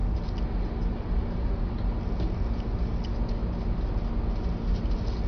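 Foam brush dabbing acrylic paint onto crumpled plastic sheet: faint, scattered light ticks and crackles over a steady hiss and low hum.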